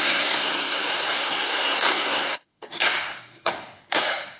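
Festool cordless table saw ripping a wooden board while a dust extractor runs, a steady whirring cut that stops abruptly about two and a half seconds in. Four sharp knocks follow, about half a second apart.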